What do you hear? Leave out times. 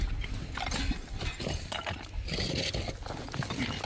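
Irregular knocks and clatter.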